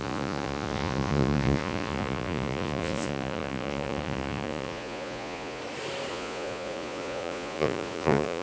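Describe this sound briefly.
Steady background noise of a metro station.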